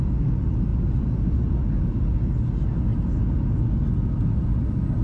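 Steady low rumble of a Boeing 737's cabin noise, jet engines and rushing air, heard inside the cabin from a window seat.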